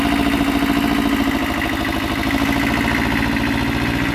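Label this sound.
excavator engine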